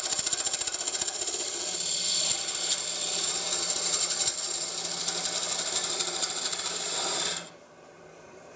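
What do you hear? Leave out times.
A lathe tool cutting a spinning wooden lid.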